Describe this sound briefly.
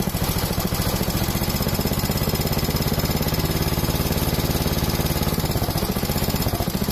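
Honda GX160 single-cylinder four-stroke engine running on hydrogen gas.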